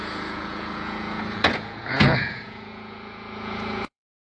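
Homemade off-road vehicle's engine idling steadily. About one and a half seconds in there is a click, then a door slams shut, and the engine runs on more quietly until the sound cuts off suddenly near the end.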